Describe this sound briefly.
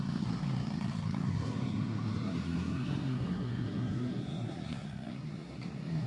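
Cars driving slowly past.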